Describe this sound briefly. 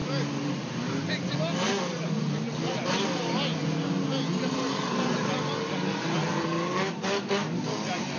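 Many banger-racing car engines revving hard at once, their pitches rising and falling over one another in a continuous din.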